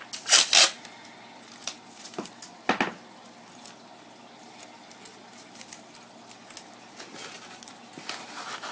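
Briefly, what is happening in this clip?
Styrofoam panels rubbing and scraping as they are fitted into a cardboard shipping box, with scattered small clicks.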